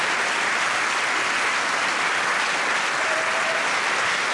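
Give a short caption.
Audience applauding steadily, a dense even clapping that holds throughout.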